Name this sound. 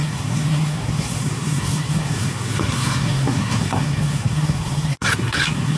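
frying pan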